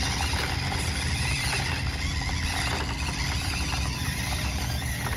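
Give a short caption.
Axial SCX24 micro RC crawler's small electric motor and gears whining while its tires scrabble on rock during a climb. The sound changes abruptly several times as short attempts are cut together.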